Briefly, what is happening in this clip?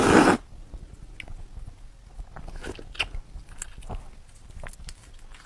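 Crackling and snapping of a large red prawn's shell as it is broken apart and peeled by gloved hands, mixed with crunchy biting and chewing.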